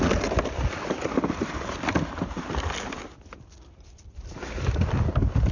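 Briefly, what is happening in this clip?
Crunching and scraping in snow and slush: a plastic saucer sled being dragged along by a harnessed dog, with footsteps in the snow.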